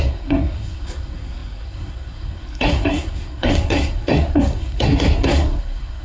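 White chalk writing on a green chalkboard, stroke by stroke, as a multi-stroke hanja character is written. A few separate short scratches come in the first second. A quick run of short scratching strokes follows from about three seconds in until nearly six seconds.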